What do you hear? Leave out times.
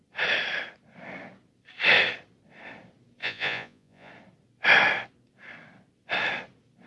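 Laboured, gasping breathing.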